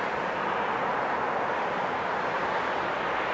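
Jet engines of an easyJet Airbus A320-family airliner running on the runway, heard from a distance as a steady rushing noise that grows slightly louder.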